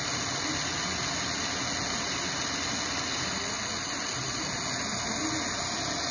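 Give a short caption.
Bridgeport-type milling machine spindle turning a carbide insert face mill at about 975 RPM, taking a slow 5-inch-per-minute cut across a 4140 heat-treated steel shaft.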